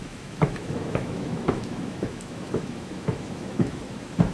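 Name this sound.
rain and cat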